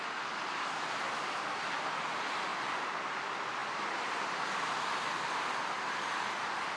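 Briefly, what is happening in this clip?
Avro RJ100 regional jet's four Honeywell LF507 turbofans running at low ground power as the aircraft taxis, a steady jet rush that swells and fades slowly.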